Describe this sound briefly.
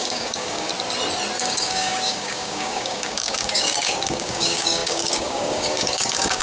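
Light metallic clinks and rattles of a rice cooker's sheet-metal parts being handled.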